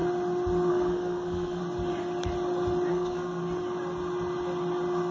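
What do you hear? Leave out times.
Steady hum of a Johnston VT650 road sweeper on a Scania chassis working along the road, heard through window glass, with a single sharp tick late on.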